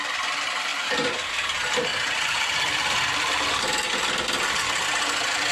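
Corded Tiger reciprocating saw cutting through the steel exhaust pipe of a Polaris RZR 1000 Turbo, a steady loud sawing.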